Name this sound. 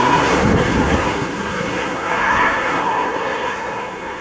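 pickup truck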